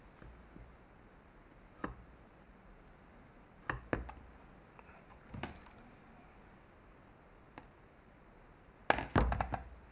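Scattered knocks and taps of handling on a workbench as a battery cell and a spot welder's pen probes are set down and moved. There is a handful of single clicks, then a louder quick cluster of knocks near the end.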